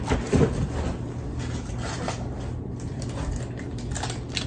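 Rummaging through a cardboard box of toys: short rustles and light knocks as items are handled, the loudest a sharp knock right at the start.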